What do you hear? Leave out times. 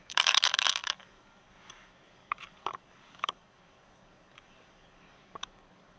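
Small hard clicks of pearls and mussel shell being handled.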